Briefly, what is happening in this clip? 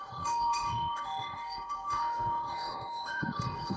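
A cat chewing on a mole's head, crunching irregularly, while chimes ring steadily behind it.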